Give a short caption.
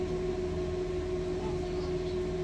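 Inside a Mercedes-Benz O405N2AC city bus under way: steady running noise of the engine and drivetrain, a low rumble beneath a steady humming tone, at an even level.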